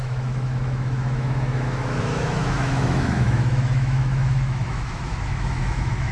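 Car engine idling with a steady low exhaust drone; the pitch shifts briefly about one and a half to two and a half seconds in.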